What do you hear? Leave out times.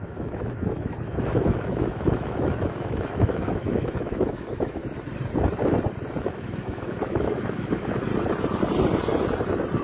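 Wind rushing over the microphone and motorcycle engine noise while riding alongside a motorcycle on the move, a loud, steady rough rush.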